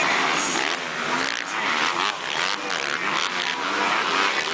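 Several motocross bikes' engines revving hard at once, their pitches climbing and dropping as the riders take a jump.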